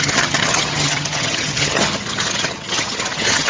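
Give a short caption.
Plastic packaging crinkling as it is handled: a white courier mailer bag and the clear plastic cover of a clothing set being pulled out and turned over. It is a continuous rustle with a couple of short pauses.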